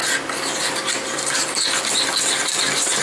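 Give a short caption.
Small plastic spoon scraping and clicking against a plastic tray while stirring powdered candy mix and water into a red ketchup gel.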